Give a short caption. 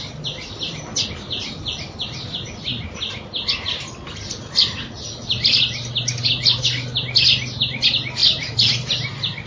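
A small flock of Eurasian tree sparrows chirping in a rapid, unbroken chatter as they feed on a hanging bunch of rice ears.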